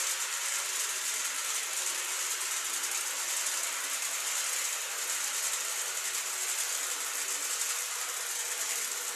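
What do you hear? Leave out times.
KATO E259 series Narita Express model train running on its track: a steady high-pitched mechanical whirr and clatter from its motor, gears and wheels on the rails.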